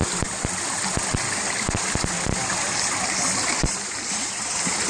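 Steady outdoor hiss with a bright high band, over which come about a dozen sharp clicks or knocks at uneven intervals in the first four seconds, the loudest two near the start and just before four seconds in.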